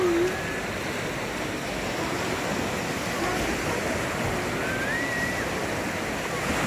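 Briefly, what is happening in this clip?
Small waves washing onto the beach: a steady surf hiss, with faint voices now and then.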